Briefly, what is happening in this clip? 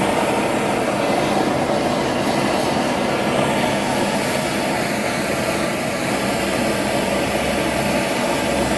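MAP gas hand torch burning with a steady hiss, its flame heating a brass shutoff valve and copper pipe joint before soldering.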